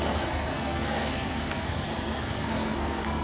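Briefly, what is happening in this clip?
A diesel-hauled Long Island Rail Road train of C3 bilevel coaches rolling past and pulling away around a curve. Its wheels run noisily on the rails and squeal in places, over the steady low drone of the locomotive.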